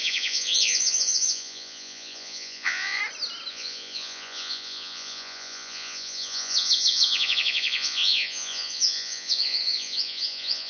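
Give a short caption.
Songbirds singing in woodland.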